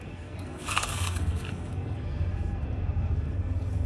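A short rustle and crackle of dry dead stems being pulled out of a planter by a gloved hand, about a second in, over a steady low rumble.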